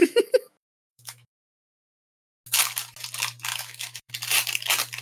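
Foil booster-pack wrapper being torn open and crinkled by hand: two spells of crackling rustle, each about a second and a half long, starting nearly three seconds in.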